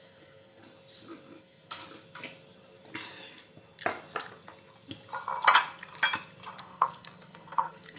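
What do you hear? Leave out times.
Clinks and taps of ceramic plates and a drinking glass during a meal eaten by hand, with sharp clicks scattered throughout.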